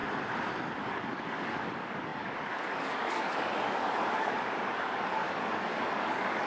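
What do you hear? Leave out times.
Road traffic passing along a busy city street, a steady rush of tyres and engines.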